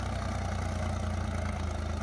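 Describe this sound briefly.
Escort 355 tractor's three-cylinder, 47 hp diesel engine running steadily under heavy load as it pulls a 16-disc harrow in high gear, working hard enough to blow black exhaust smoke.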